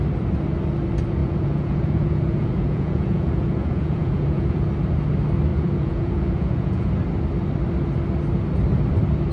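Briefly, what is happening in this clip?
Steady cabin noise inside an Airbus A319 on the ground with its jet engines at idle: an even rumble with two steady humming tones, one low and one somewhat higher.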